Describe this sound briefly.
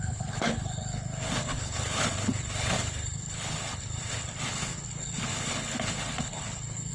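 Rural ambience: insects droning in a steady high tone, with faint bird calls and a few light knocks.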